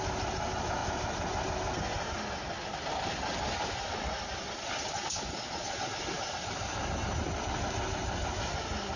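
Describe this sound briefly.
Cummins ISX15 diesel engine in a Freightliner Cascadia tractor running rough, with a steady, uneven pulsing misfire sound. The misfire comes from compression leaking into the intake and exhaust past damaged valves and displaced valve seats in one cylinder of the head.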